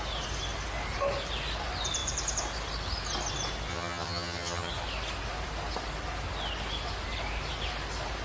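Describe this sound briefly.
Wild birds chirping and calling over a steady hiss of heavy rain.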